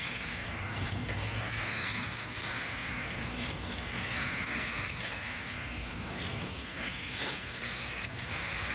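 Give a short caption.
Two-component spray gun hissing steadily as it sprays black Expandothane coating under pressure from a SprayEZ SFT4500 hydraulic proportioner, the spray held on without a break.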